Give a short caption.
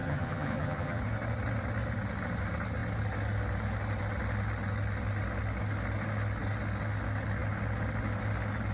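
Two Top Fuel dragsters' supercharged nitromethane V8 engines running loudly and steadily at the starting line.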